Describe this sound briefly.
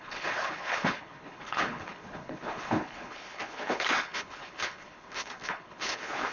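Packaging being handled: a clear plastic bag rustling and crinkling and a cardboard box shifting as a DJ media player is lifted out and unwrapped. Several short knocks of the unit and box are mixed in.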